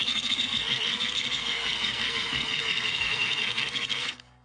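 Power drill running steadily with a held motor whine as a twist bit bores out the metal stud insert of a plastic body control module housing, drilled out like a rivet. The drill stops about four and a half seconds in.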